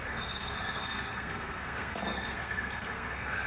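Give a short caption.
A plastic refill sachet being cut open with scissors and handled: a few soft clicks and crinkles.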